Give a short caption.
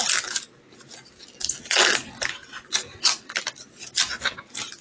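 Foil wrapper of a trading card pack being torn open and crinkled by hand.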